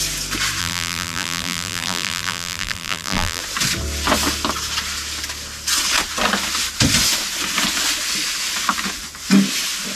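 A wood-burning stove being tended: several sharp knocks and clanks of wood and the stove's metal parts, with smaller crackling ticks from the fire in between, over a faint low steady hum.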